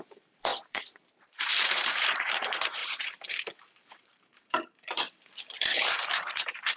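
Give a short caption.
Handling of plastic kitchen gear: several sharp plastic clicks.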